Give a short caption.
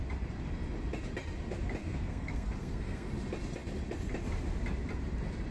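Freight train of covered hopper cars rolling past.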